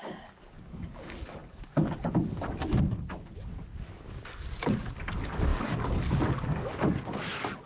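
A canoe being boarded and pushed off a rocky shore: irregular knocks and scrapes of the hull against rock, with wind on the microphone.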